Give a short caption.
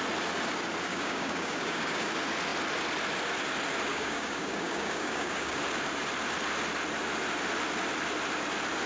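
Home-built rail trolley powered by a motorbike engine, running along the track: a steady engine drone under a loud rushing noise.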